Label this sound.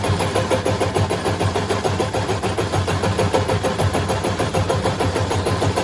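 machine tool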